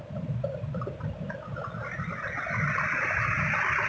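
River water rushing and splashing over rocks, growing louder about halfway in, with a low uneven rumble underneath.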